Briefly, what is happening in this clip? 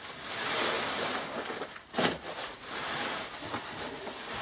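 Heavy sacks being shifted and lifted by hand: rustling and scraping of sack cloth, with a few sharp knocks.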